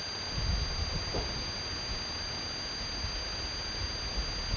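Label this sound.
wind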